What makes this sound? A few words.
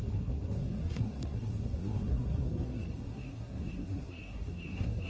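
animal call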